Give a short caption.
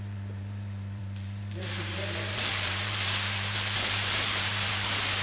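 High-voltage test transformer humming.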